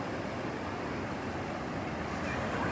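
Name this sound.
ocean waves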